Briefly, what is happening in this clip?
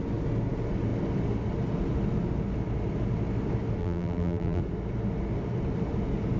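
Steady low rumble of road and engine noise inside the cabin of a moving vehicle.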